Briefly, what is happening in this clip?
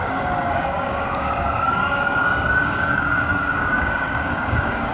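Siren of a 2019 Spartan Metro Star fire engine responding to a call, heard from a distance and wailing in slow rises and falls over steady road traffic noise.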